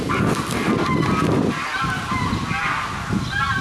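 Domestic fowl calling repeatedly with short, pitched calls, with some rougher low sound in the first two seconds.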